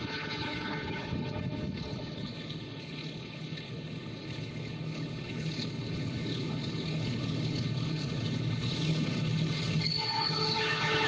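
Diesel-electric locomotive's air horn sounding the warning signal: one long blast ends about one and a half seconds in, and a second begins about nine and a half seconds in. Underneath, the locomotive's low engine rumble grows steadily louder as the train approaches.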